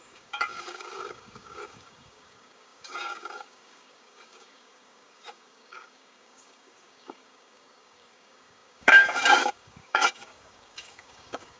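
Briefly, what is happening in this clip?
Insects buzzing, with short bursts of clattering and handling noise now and then.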